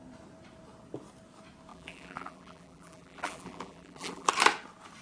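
Paper pages of a spiral-bound desk calendar being turned over, rustling and flapping, with a small click about a second in and the loudest rustles near the end.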